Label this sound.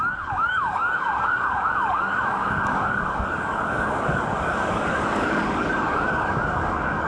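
ambulance siren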